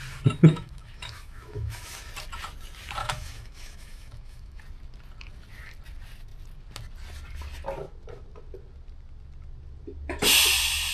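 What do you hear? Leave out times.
TIG welding arc on a stainless steel tube.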